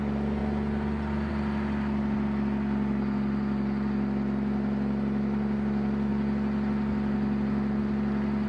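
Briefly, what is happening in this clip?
John Deere 7230R tractor's six-cylinder diesel engine running at a steady pitch under load, heard from inside the cab.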